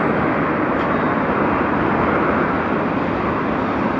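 JR Freight EF210 electric locomotive hauling a container freight train, rolling slowly in on arrival: a steady running noise with no distinct rail-joint clicks.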